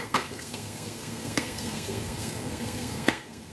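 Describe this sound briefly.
Dishes being washed by hand at a stainless-steel sink: tap water runs steadily while bowls and plates are rinsed and clink against each other and the sink. There are several louder clatters of dishes.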